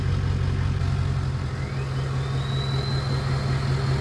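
Nissan Titan XD's Cummins 5.0-litre V8 turbodiesel idling steadily, moments after starting.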